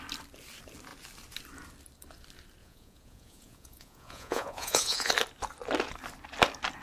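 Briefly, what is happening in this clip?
Close-up chewing of giant pupae (wang-beondegi): wet crunching, with the shells clicking and popping between the teeth.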